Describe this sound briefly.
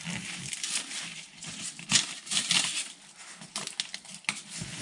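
Irregular handling noise from hands-on work.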